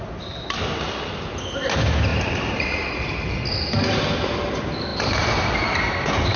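Badminton rally: sharp racket strikes on the shuttlecock and shoes squeaking on the court mat, with players' voices in the background.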